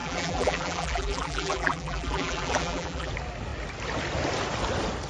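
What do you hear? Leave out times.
Small sea waves lapping and washing over sand at the shoreline, with wind rumbling on the microphone.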